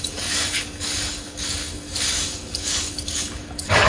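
Short dry swishes of a broom sweeping a hard floor, a few strokes a second. About four seconds in, an electric chaff cutter starts up loud, its blades chopping green fodder in a fast, even clatter.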